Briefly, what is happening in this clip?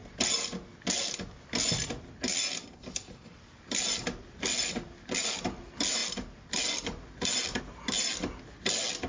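Ratchet wrench being cranked.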